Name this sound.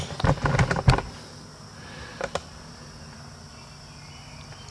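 clicks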